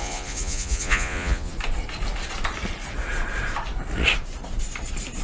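Hand scrubbing of a mobility scooter's body during cleaning: irregular rubbing strokes with a few light clicks.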